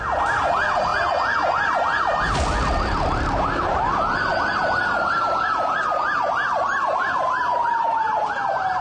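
Ambulance sirens wailing: one siren yelps rapidly up and down, a couple of sweeps a second. About four seconds in a second siren joins with a long tone that rises and then slowly falls in pitch.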